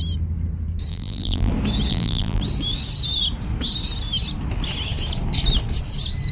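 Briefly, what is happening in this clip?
Young pigeon squabs (squeakers) giving high-pitched squeaking begging calls: a few faint ones early.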